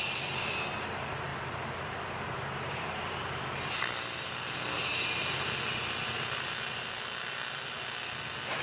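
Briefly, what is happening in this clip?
AC TIG welding arc buzzing on aluminium.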